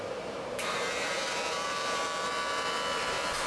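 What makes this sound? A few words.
hair clippers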